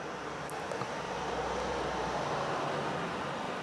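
Steady low background hiss of room noise, with a few faint light ticks around the first second from fine metal tweezers picking lint out of a phone's USB-C charging port.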